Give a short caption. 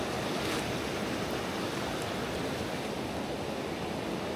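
Mountain stream rushing over rocks.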